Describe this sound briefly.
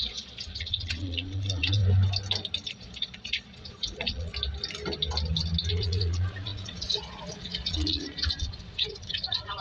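Battered shrimp (tempura) frying in hot oil in a wok, sizzling with a dense crackle of small spatters.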